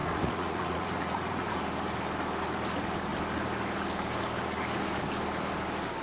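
A small boat's motor hums steadily under the rush and trickle of water along the hull, and the motor cuts off about five and a half seconds in.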